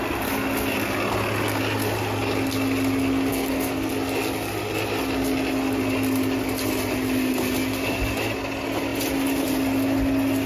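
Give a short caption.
Worx 40-volt cordless electric lawn mower running while being pushed across grass and cutting.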